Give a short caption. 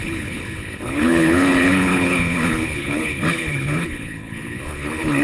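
Kawasaki KX250F four-stroke single-cylinder motocross engine heard from the rider's helmet as the bike rides a dirt track.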